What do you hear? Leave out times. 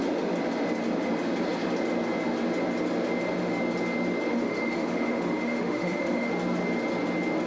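Electric cogwheel railcar of the Zugspitze line running steadily along the track, heard from inside the driver's cab: an even hum of motors and running gear.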